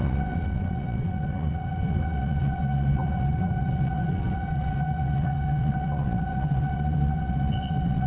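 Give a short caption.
Diesel locomotive hauling a container freight train as it approaches slowly, its engine a steady low rumble with a constant high whine over it.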